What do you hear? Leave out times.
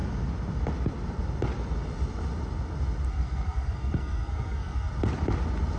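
Fireworks going off, about a dozen sharp bangs at uneven gaps.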